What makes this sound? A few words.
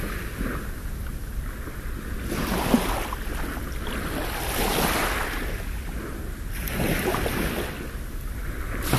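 ocean waves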